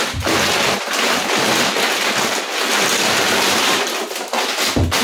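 Plastic carrier bag rustling and crinkling as hands rummage in it and pull groceries out, a continuous crackle that is loudest about halfway through.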